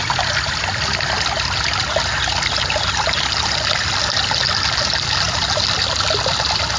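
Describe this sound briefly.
Outdoor ambience in three cuts: small birds chirping over a steady high whine.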